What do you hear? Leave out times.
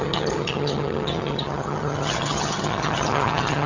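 Medu vada (urad dal batter) deep-frying in hot oil in a kadai.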